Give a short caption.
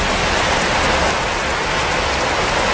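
Steady rain, an even hiss of rainfall.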